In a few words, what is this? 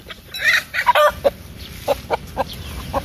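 rooster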